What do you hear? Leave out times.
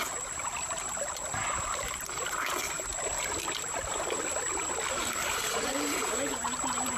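Stream water running and trickling.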